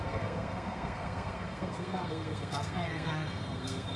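Small stainless-steel centrifugal spin dryer with a 370 W electric motor running, its basket spinning with a steady low hum; it runs smoothly and quietly.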